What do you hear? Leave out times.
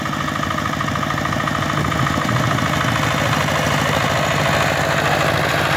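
Two-wheel walking tractor's single-cylinder diesel engine running with a fast, even chug while pulling a loaded trailer, growing steadily louder as it approaches.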